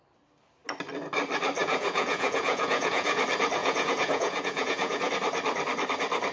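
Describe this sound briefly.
A flat hand file scraping back and forth on the metal top of an old sink faucet's valve in quick, even strokes, filing the metal down.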